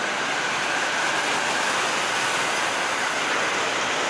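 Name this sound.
wind noise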